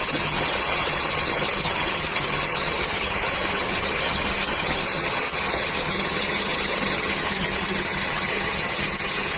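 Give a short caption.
Chicken and potato curry sizzling in a non-stick pan as it is turned with a wooden spatula.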